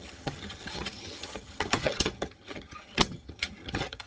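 Plastic housing of a Vax vacuum cleaner being handled and pulled apart during dismantling: irregular knocks, clicks and scrapes of hard plastic, the sharpest knocks about one and a half and two and a half seconds in.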